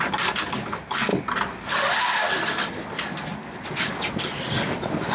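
A window blind being pulled shut: a rustling, whirring draw lasting about a second near the middle, among fainter knocks and rustles.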